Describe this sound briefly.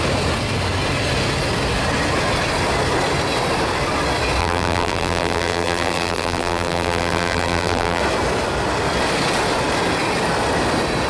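Freight cars of a long manifest train rolling past on jointed or welded rail: a steady rumble and clickety-clack of steel wheels on the rails, with a faint high wheel squeal now and then.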